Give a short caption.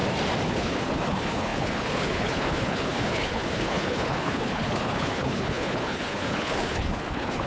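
Rushing river whitewater heard from a kayak, a loud, steady rush of water with wind noise on the camera microphone.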